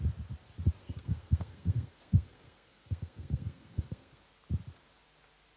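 Handling noise from a handheld microphone being passed along: a string of soft, irregular low thumps and bumps that stops about a second before the end.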